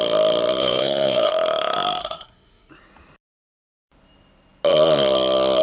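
A man burping on command, long and drawn out. One burp runs on until about two seconds in; after a pause of about two and a half seconds, another long burp starts near the end.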